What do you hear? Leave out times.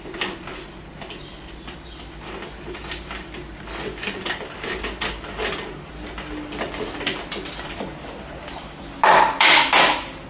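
Lemons being twisted by hand on a plastic citrus reamer, with faint squelches and light clicks.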